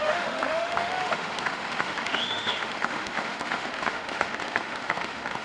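Audience applauding, a dense patter of many hands clapping, with a short high whistled note about halfway through.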